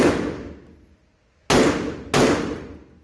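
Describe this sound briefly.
Noveske AR-15 rifle fired on an indoor range, each shot ringing off the walls.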